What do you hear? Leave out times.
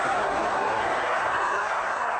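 A vehicle going past.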